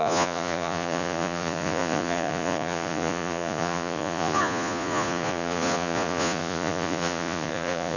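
Snack-production machinery of a corn curl processing line running with a steady, dense noise that comes in suddenly just after the start, with voices faintly over it.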